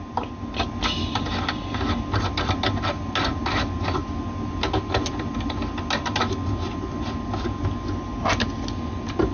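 Small irregular metallic clicks and scrapes of threaded coax connectors being screwed together by hand: a PL-259 to SO-239 right-angle adapter's coupling nut threading onto a connector port. They sound over a low steady hum.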